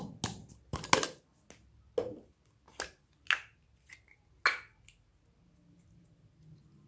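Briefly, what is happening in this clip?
Close-up handling of slime and its plastic container.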